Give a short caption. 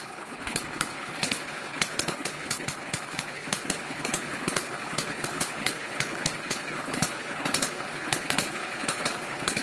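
Small Chinese model hit-and-miss four-stroke petrol engine running on its own.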